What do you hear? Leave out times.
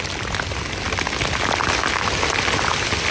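Rain falling on a lake: a steady hiss with scattered individual drops tapping.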